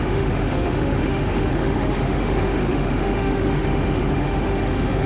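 Scania K280UB city bus's rear-mounted five-cylinder diesel engine and driving noise, heard from inside the passenger cabin as a steady low drone. A few brief high squeaks come through, about a second in, again shortly after, and near the end.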